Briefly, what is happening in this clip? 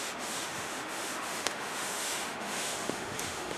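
A gloved hand rubbing oil around the inside of an old 19th-century cast iron Dutch oven: a steady scratchy scrubbing that swells and fades with each stroke.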